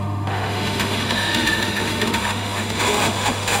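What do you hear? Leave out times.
Tormek wet grinder's motor humming steadily as its water-cooled grindstone turns, with a woodturning gouge held in the sharpening jig rasping against the stone.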